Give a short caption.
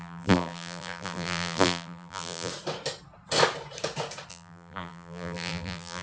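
Tabletop handling sounds: light rustling of paper and plastic.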